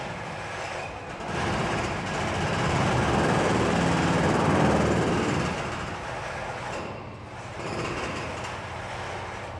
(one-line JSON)
{"title": "Extraodinarily loud building site, Queen Victoria St, London, UK - Extraordinarily loud building site amplified by the narrow passage", "date": "2022-05-17 17:08:00", "description": "The narrow passageway between the site and the City of London School amplifies the drilling and demolition sounds to even higher levels.", "latitude": "51.51", "longitude": "-0.10", "altitude": "17", "timezone": "Europe/London"}